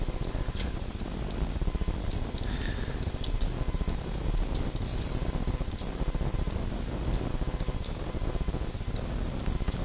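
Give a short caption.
Computer mouse clicking, with short sharp clicks at irregular intervals, sometimes several in quick succession, over steady low background noise.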